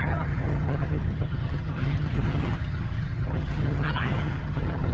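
Wind buffeting the microphone, a steady low rumble. Two brief high wavering calls cut through it, one right at the start and one about four seconds in.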